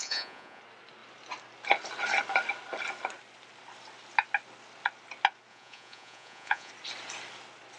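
Metal tongs and a sauté pan clattering and clinking as a grouper fillet with shallots and garlic is moved around in the pan. There is a busy run of scraping and clinking about one and a half seconds in, then several single sharp, ringing taps.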